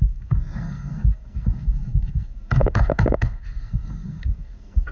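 Wooden soap mold with silicone liners being handled and shifted on a table: low rumbling handling noise, with a quick run of sharp knocks about three seconds in.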